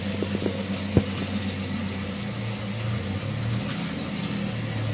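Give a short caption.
A motor hums steadily under a background hiss.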